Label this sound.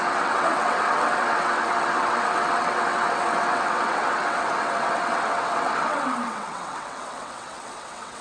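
vacuum motor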